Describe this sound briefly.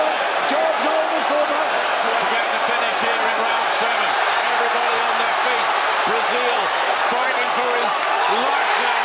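Large arena crowd cheering and shouting without a break, many voices at once, in celebration of a heavyweight knockout.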